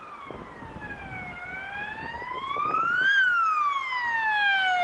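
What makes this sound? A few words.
siren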